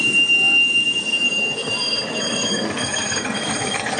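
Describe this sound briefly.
Rumble of a 5-inch gauge miniature train running on the track.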